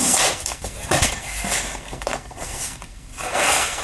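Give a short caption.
Packing tape being peeled and torn off a cardboard shipping box.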